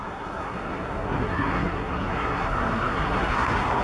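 Airbus A340-300's four CFM56 turbofan engines at takeoff power as it climbs away: steady jet noise growing a little louder toward the end, with wind buffeting the microphone underneath.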